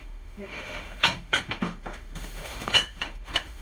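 Ceramic plates and bowls clinking against each other as they are handled and set down: a run of about six sharp clinks, two of them louder.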